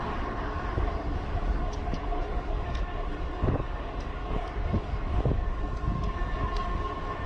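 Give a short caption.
Wind rushing over the microphone and tyre noise from an electric bike riding on a paved road, speeding up to about 18 mph, with a steady whine from its electric motor.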